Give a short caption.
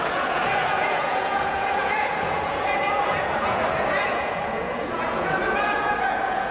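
Live women's basketball game in a large, echoing gym: voices calling and talking over the play, with a basketball bouncing on the hardwood court.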